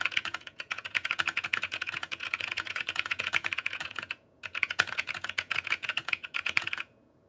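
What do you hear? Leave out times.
Fast, continuous typing on a CFTKB Discipline 65% mechanical keyboard fitted with tactile Shaving Cream switches (Razer orange tactile stems in Cream housings) and ePBT keycaps. It is broken by a few short pauses.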